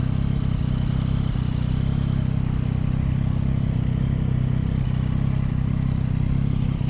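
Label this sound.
motorcycle engine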